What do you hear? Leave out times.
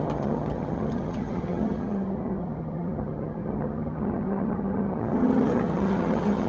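Ferrari Challenge Evo race car's twin-turbo V8 at full throttle, heard from inside the cockpit, its revs rising and falling through the gears on a hot lap. Sharp cracks and thumps come through several times.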